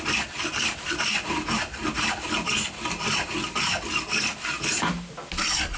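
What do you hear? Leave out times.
Spokeshave shaving the corners of a wooden mallet handle: repeated short scraping strokes as the blade takes curls off the wood.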